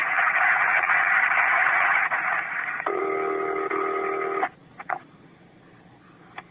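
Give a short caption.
Old-style telephone ringback tone from an intercept trunk, heard down a phone line.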